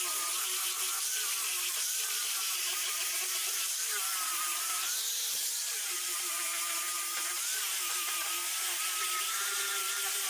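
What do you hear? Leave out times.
Angle grinder with a sanding disc sanding a wooden frame: the motor's whine wavers up and down in pitch as the disc is pressed and eased on the wood.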